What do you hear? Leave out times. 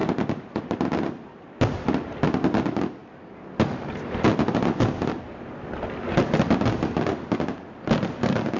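Fireworks display: aerial shells bursting in quick succession, a dense, unbroken run of bangs.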